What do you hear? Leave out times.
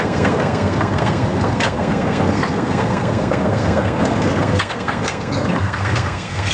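A rake of empty steel sugar-cane wagons rolling on narrow-gauge track, wheels rumbling and clattering over the rail joints.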